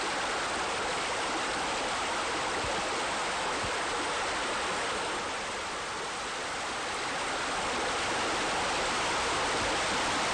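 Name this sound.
water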